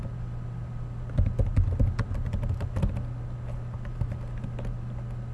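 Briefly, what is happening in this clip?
Computer keyboard being typed on: irregular bunches of keystroke clicks over a steady low hum.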